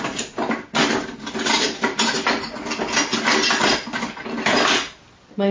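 A basting brush clicking and scraping against the inside of a ceramic bowl of melted butter, in a quick irregular run of small knocks, with one sharper knock near the end.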